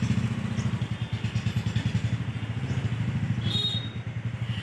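A low engine rumble with a fast, even pulsing beat, steady throughout and easing slightly near the end.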